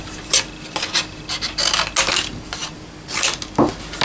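Scattered light clicks and taps with soft rustling: paper pieces and thin metal craft dies being picked up and set down on a desk, about five or six distinct clicks.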